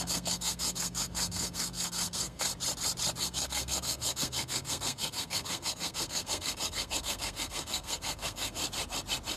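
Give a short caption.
Hand-drill friction fire.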